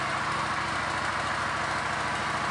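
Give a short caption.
Kawasaki Vulcan 900's V-twin engine idling steadily, its note shifting slightly a few times.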